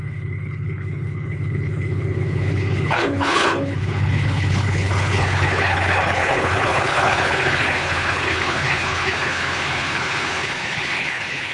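Full-size diesel locomotive passing with a freight train: its engine drones steadily, it sounds one short blast on its multi-note horn about three seconds in, then the wagons roll past with a loud steady rushing rumble.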